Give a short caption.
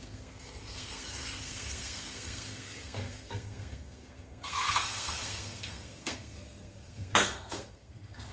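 Kitchen tap water running in two short spells.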